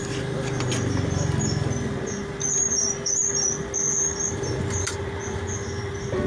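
A cluster of short, high-pitched squeaks about two and a half to three and a half seconds in, over a steady hum and a few clicks: the 'nyit' squeak of a totally dead LG 21-inch slim TV, coming from its circuit board.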